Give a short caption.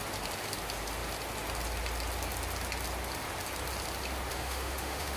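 Steady rain falling on garden foliage and a wet paved yard, with a low rumble underneath that comes and goes.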